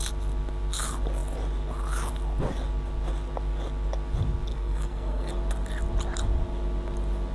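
A child chewing a crunchy snack close to the microphone, with irregular crisp crunches between quieter chewing.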